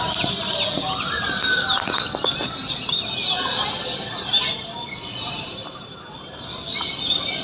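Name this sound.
ambience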